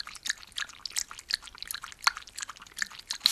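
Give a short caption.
A maltipoo lapping water from a ceramic bowl.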